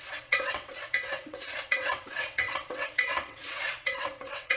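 Wooden spatula scraping and stirring a spice paste in ghee around a nonstick pan, in repeated strokes about one and a half a second.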